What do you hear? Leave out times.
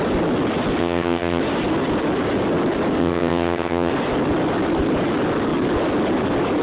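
Mazda RX-8's two-rotor rotary engine running hard, heard from inside the car as a loud, steady, distorted din with no break.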